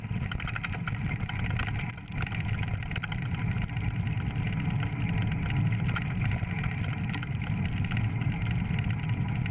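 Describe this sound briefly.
Fat bike ridden fast over snow: a loud, steady low rumble of wind on the handlebar camera's microphone and of the fat tyres rolling, with frequent small knocks and rattles from the bike over bumps.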